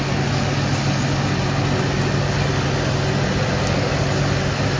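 A steady low mechanical hum, even in pitch and level throughout.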